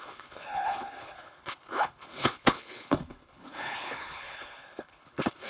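Handling noise of clothing and gear: uneven rustling, a brief squeak near the start, and a few sharp clicks about two and a half to three seconds in.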